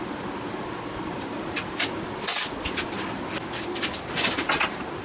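A few sharp clicks and knocks of a steel rule and pen being handled and set down on a pine board on a wooden workbench, loudest about two and a half seconds in, over a steady low hum.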